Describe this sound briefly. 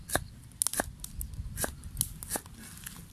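Kitchen knife chopping garlic on a cutting board.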